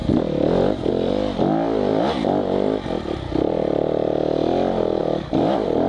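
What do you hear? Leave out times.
Yamaha YZ250FX's 250 cc four-stroke single-cylinder engine revving up and down over and over under hard riding, with scattered knocks and clatter from the bike over rough ground.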